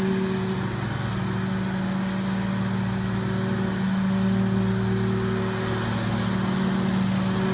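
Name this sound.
lawn mower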